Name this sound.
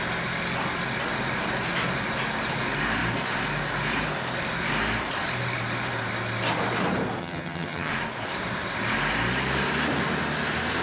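reach stacker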